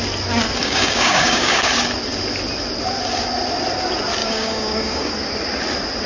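Insects trilling faintly and steadily in two high, unbroken tones, with two faint knocks about one and a half seconds in.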